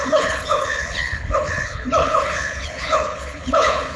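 Animals calling in a rapid series of short, slightly falling calls, several a second, in runs with brief pauses.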